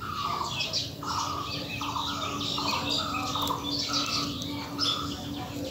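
Birds calling: a short call repeated a little more than once a second, with higher chirps between.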